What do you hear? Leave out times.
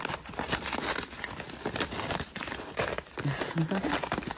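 Scissors cutting through the gift-wrap paper of a parcel, the paper crinkling and crackling in irregular snips and rustles throughout.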